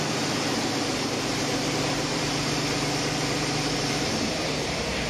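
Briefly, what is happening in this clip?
Used 2016 Paccar MX13 inline-six diesel engine running steadily during a test run.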